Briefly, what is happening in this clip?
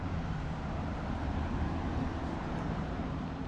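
A motor vehicle's engine running steadily, a low rumble whose pitch drifts slightly down and back up.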